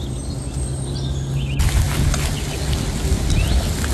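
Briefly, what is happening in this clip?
Birds chirping in a few scattered bursts over a steady low outdoor rumble.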